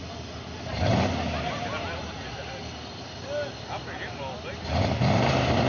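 Rat rod engine revving hard twice, once about half a second in and again louder near the end, as it shoots flames from its exhaust. Onlookers' voices can be heard over it.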